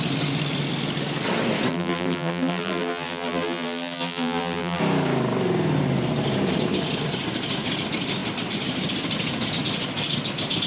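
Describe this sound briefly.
Classic American cars driving slowly past one after another, their engines running.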